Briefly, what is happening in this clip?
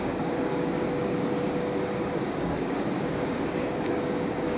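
Steady cabin noise inside an Airbus A321 on approach with flaps and slats extended: the even rush of engines and airflow, with a steady hum running under it.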